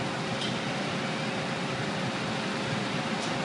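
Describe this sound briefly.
Steady mechanical hum with a constant mid-pitched whine, running evenly throughout, with a few faint ticks.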